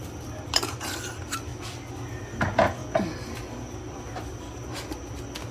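A small seasoning shaker of garlic seasoning being shaken and handled: a few light clicks and taps, then a louder cluster of knocks and clinks about two and a half seconds in.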